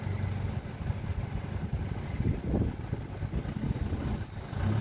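Iveco van's engine running under load as the stuck van tries to pull out of soft sand, its hum growing louder and steadier from about five seconds in.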